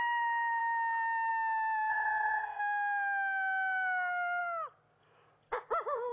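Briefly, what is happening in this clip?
Coyote lone howl imitated on a two-reed diaphragm howler call.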